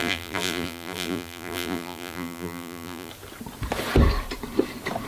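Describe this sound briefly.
A person eating ramen noodles with chopsticks.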